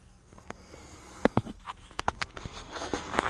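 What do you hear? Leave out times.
Sleeping-bag or bivvy fabric rustling with handling noise from close by.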